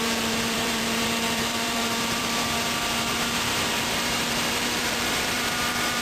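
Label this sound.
pulse jet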